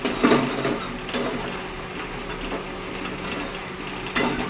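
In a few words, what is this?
spatula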